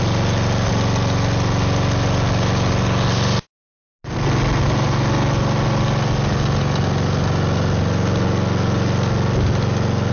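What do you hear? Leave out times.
Ride-on lawn mower engine running at a steady speed.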